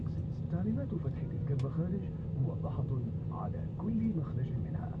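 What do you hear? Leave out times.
Voices talking throughout, over the steady low hum of an airliner cabin as the plane taxis.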